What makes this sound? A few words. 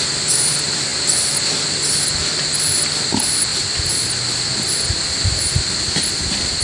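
insects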